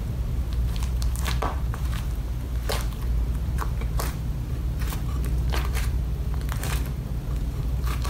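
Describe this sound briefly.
Hands squishing and kneading a butter slime with Daiso clay and glitter worked in, giving faint, irregular sticky clicks and crackles, with a low steady hum underneath.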